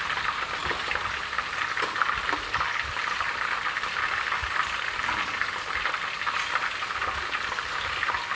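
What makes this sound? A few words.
frying food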